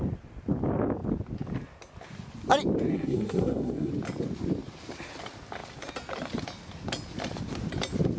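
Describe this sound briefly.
Dogsled moving over snow behind a pair of sled dogs: runners scraping and crunching along the packed trail, with wind on the microphone.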